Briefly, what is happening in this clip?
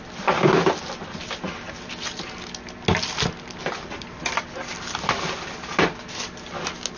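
Clear plastic wrapping crinkling and rustling as wrapped items are handled and laid down, with several short knocks as they are set on the table.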